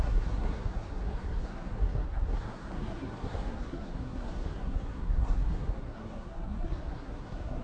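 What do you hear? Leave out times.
Gulf surf washing and splashing against granite jetty rocks, with wind buffeting the microphone in low rumbles.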